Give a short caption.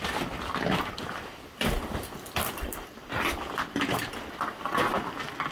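Footsteps crunching and scuffing irregularly over loose broken rock and gravel on a mine tunnel floor.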